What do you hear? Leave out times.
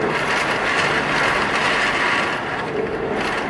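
Typhoon wind and heavy driving rain, rising and falling in gusts.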